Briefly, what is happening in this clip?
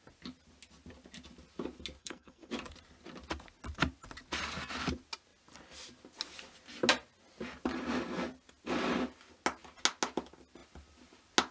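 Handling noise from a 3D-printed plastic modular watch on a wooden table: irregular small clicks and knocks.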